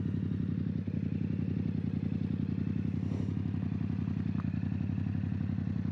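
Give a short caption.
Yamaha Tracer 700's parallel-twin engine with an Akrapovic exhaust, ticking over steadily at idle with the bike parked.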